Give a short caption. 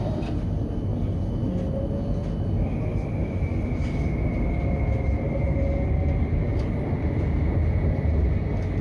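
CAF Urbos 3 tram running slowly, heard from inside its front driver's cab: a steady low rumble of the running gear on the rails.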